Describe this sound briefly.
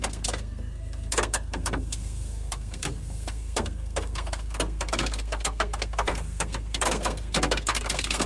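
Hailstones hitting a car's roof and windscreen, heard from inside the car.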